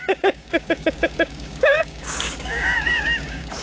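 A person laughing hard in a quick run of short bursts, then a few more wavering laughing calls, over the low steady running of a Land Rover engine pulling on a tow rope.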